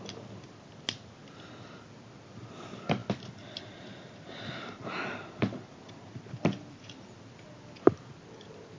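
Small plastic toy parts being handled and fitted together, giving scattered clicks and taps, the sharpest about eight seconds in. A breathy sniff near the middle.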